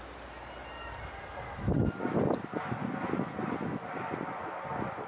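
Wind rumbling on the microphone over distant truck traffic, with a loud thump about one and a half seconds in, then a run of short irregular sounds.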